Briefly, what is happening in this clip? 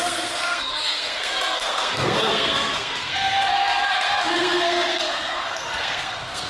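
Basketball game in a large gym: a ball bouncing on the hardwood court amid players and spectators shouting.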